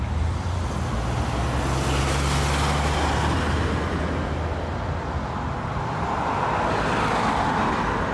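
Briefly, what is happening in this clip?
Road traffic at a junction.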